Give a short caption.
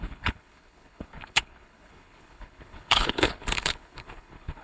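Eating sounds from crisp fried kwek-kwek (orange-battered quail eggs) picked up by hand and chewed: scattered crackly clicks.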